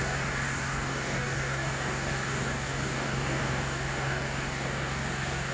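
Steady hiss and low hum of a 1966 Esslingen steam locomotive standing in steam.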